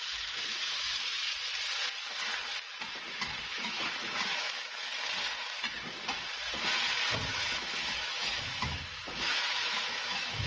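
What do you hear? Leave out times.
Green bell pepper and mushrooms sizzling in a wok with a little added water, stirred with a metal spatula. There is a steady frying hiss with now and then a short scrape or knock of the spatula against the pan.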